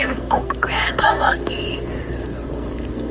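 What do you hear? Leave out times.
A person's hushed, whispery breathing and vocal sounds.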